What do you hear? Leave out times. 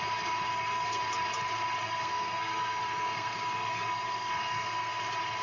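Electric stand mixer with a wire whip attachment running steadily at low speed, a constant motor whine, whipping egg whites until they turn foamy.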